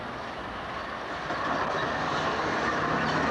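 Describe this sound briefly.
GVB Amsterdam street tram running along the rails.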